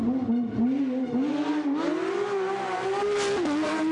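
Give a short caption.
Porsche 911 SC's air-cooled flat-six revving hard, its revs rising and falling unevenly as the car spins donuts, with tyres squealing and skidding.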